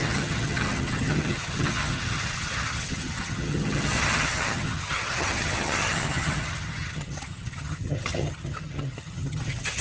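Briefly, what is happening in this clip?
Wind rushing over the camera microphone and Völkl skis scraping over wet spring snow during a continuous downhill run, the noise rising and falling in level as the skier turns.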